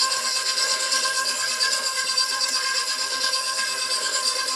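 KitchenAid stand mixer running steadily with its flat paddle beater turning through thick cake batter in a steel bowl: an even motor whine holding a few constant pitches.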